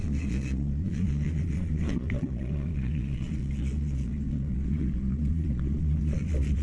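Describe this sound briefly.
Hand scrubbing the wet, paint-stripped steel frame of a Honda EX5 motorcycle, in many short, irregular rubbing strokes over a steady low rumble.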